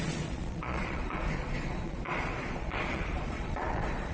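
Chalk drawing on a chalkboard: about seven short strokes, each beginning with a sharp tap of the chalk and trailing off in a scratchy hiss.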